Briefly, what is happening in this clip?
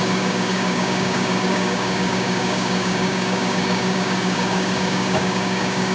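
Microwave oven running: a steady low hum.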